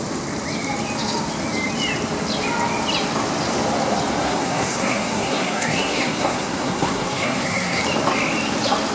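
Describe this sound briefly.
Garden ambience: a steady background hum and hiss under scattered short chirps and calls of small birds, with a couple of faint clicks.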